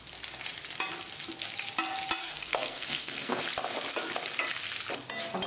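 Tempering sizzling in hot oil in a metal kadai: chana dal, urad dal, dried red chillies and curry leaves frying while a spatula stirs and scrapes through them. The sizzle grows stronger about halfway through.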